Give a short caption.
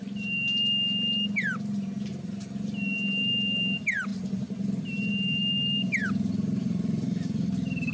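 Common iora (cipoh) singing.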